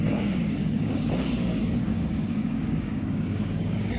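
Motorcycle engines running as the bikes ride slowly past, a steady low engine sound with small changes in throttle.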